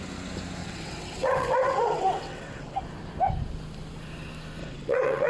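A dog barking at a passer-by, in two short bouts of several barks: one about a second in, another near the end.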